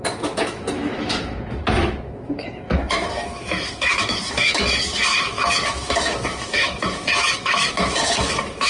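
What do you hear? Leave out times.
Spoon stirring sugar, corn syrup and water in a stainless steel pot, scraping and clinking against the pot's bottom and sides.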